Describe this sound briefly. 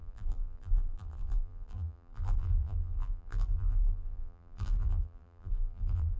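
Typing on a computer keyboard: irregular runs of key clicks.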